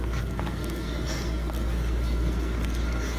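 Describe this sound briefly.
Kittens chewing and crunching fried tilapia, a scatter of small wet clicks and crunches, over a steady low rumble.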